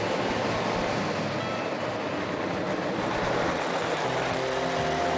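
Marx tinplate electric toy train running close by on three-rail metal track: a steady, loud clatter of its wheels and cars passing.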